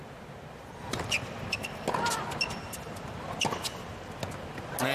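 Tennis serve and short rally: sharp pops of racket strings hitting the ball, about half a dozen over three seconds, over a low crowd murmur. Near the end the crowd bursts into loud cheering and applause as the point ends.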